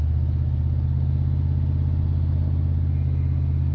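Old second-generation Dodge pickup's engine and road noise heard inside the cab while driving, a steady low drone with a fine regular pulse.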